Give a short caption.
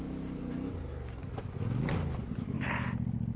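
Motorcycle engine idling steadily.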